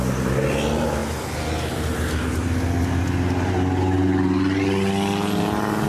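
A car's engine accelerating past at close range, its note climbing steadily over the last few seconds.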